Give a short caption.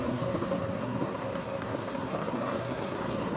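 Semi truck's diesel engine idling steadily.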